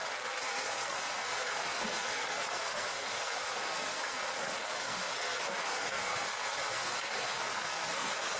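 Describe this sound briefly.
Shallow river rushing steadily over stones, with a few sharp clinks and scrapes of a shovel working gravel.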